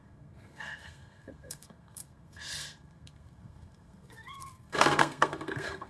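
Domestic cat hissing at a puppy as a defensive warning: short hisses about a half and two and a half seconds in, a brief wavering growl, then the loudest, a harsh hiss over a low yowl about four and a half seconds in.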